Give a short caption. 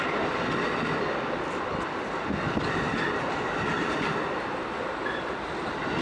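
Passenger train cars rolling past close alongside the platform: a steady loud rumble of wheels on rail, with scattered clacks.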